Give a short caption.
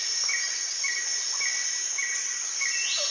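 Night chorus of crickets and other insects: a steady high trill with runs of short repeated chirps and quick sweeping calls.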